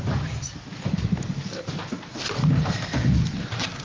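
Bumps and knocks on the table microphones as people shift papers and chairs at a panel table, with a couple of sharp clicks, one about two and a half seconds in and one near the end, over muffled talk.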